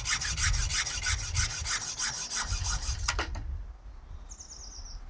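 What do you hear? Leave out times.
Hand hacksaw cutting through a clear cast polyester resin block.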